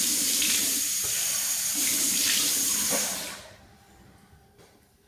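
Bathroom sink tap running while handfuls of water are splashed onto a face to rinse off foaming cleanser, twice. The tap is shut off a little over three seconds in.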